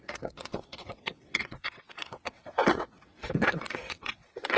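Rapid clicks, taps and knocks of hands handling and fitting an airsoft L85's rail handguard onto the receiver, sped up four times. Two louder knocks stand out, one about three seconds in and one near the end.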